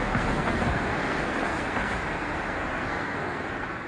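Steady outdoor background noise with a heavy low rumble and no distinct events.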